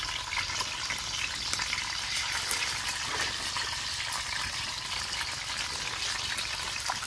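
Steady background hiss with faint scattered ticks and a low rumble underneath, with no speech.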